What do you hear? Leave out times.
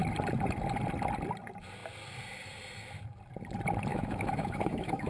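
Scuba regulator breathing, muffled through an underwater camera housing.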